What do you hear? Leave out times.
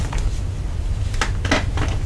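Gym chalk crumbling and crunching as bare hands squeeze and break it apart. It is quiet.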